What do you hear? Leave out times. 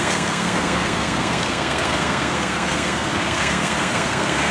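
An engine running steadily with an even, unchanging low hum, from the machinery working the concrete pour.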